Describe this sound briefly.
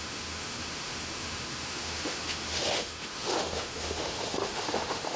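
Steady outdoor hiss.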